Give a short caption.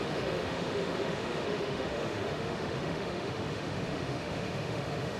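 Open-top freight wagons of a freight train rolling past, a steady rumble of steel wheels on the rails.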